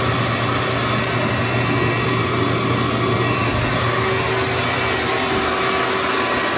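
A vacuum used to suck up the bees runs steadily, making a constant rushing noise over a low hum.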